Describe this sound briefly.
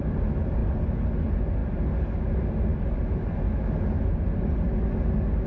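Steady low rumble of wind and road noise, heard from a camera riding along a road on a bicycle.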